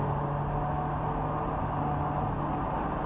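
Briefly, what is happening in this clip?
Mining haul truck's big diesel engine running as the truck drives past, under a steady rushing noise.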